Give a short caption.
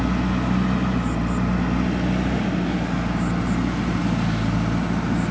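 Diesel engine of a JCB 3DX backhoe loader running steadily under load as it pushes soil with its front bucket.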